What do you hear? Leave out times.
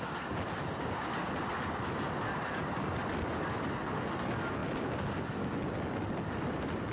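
Passenger train coach running along the line, heard at its open window.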